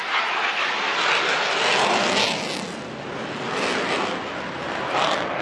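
Airplane flying over: a loud, rushing engine noise that swells and eases in waves.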